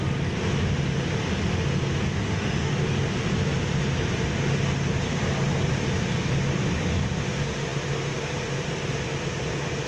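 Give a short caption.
Steady low drone of a car ferry's diesel engines, with a constant rush of wind and water over it.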